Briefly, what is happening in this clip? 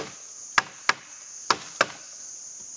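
A machete chopping and notching a thin bamboo stick.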